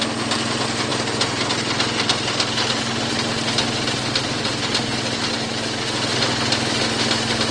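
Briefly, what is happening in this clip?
Kubota 11.5 hp diesel engine of a walk-behind mini rice combine harvester running steadily as the machine cuts and threshes rice.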